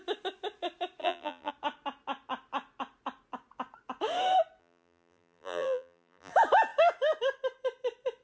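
A person laughing hard in rapid 'ha-ha' pulses for about four seconds, then a wheezing breath in, then another run of laughter.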